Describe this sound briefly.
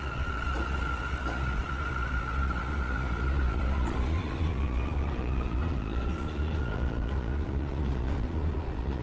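New York City subway train on the BMT Jamaica Line pulling out of an elevated station, its traction motors whining over the heavy rumble of wheels on the steel el structure.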